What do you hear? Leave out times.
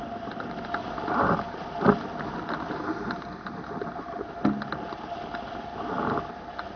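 Rushing airflow over a camera mounted on a hang glider in flight.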